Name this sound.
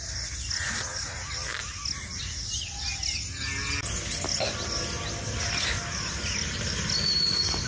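outdoor ambience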